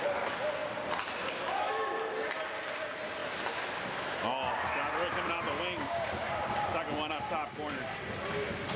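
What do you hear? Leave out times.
Ice hockey play in an echoing arena: voices of spectators and players calling out, with sharp clacks and thuds of sticks, puck and bodies against the boards.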